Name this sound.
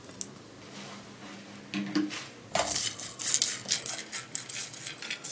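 spices in pan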